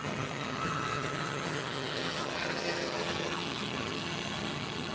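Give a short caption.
Radio-controlled model F-22 flying circuits overhead, its motor giving a steady whine.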